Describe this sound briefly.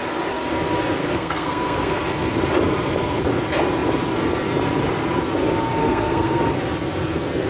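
Hitachi crawler excavator's diesel engine and hydraulics working steadily as it digs and swings a loaded bucket, with a thin steady whine over the engine. Several sharp metal clanks stand out.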